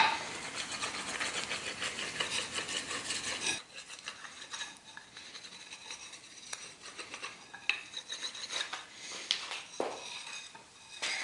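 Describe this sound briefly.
A small steel hammer tapping in a quick run of light, ringing strikes on a small ball peen hammer head, seating it onto its wooden handle.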